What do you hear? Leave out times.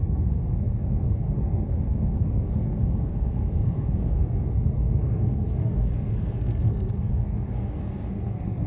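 Road noise heard inside a car driving on a snow-covered road: a steady low rumble of tyres and engine.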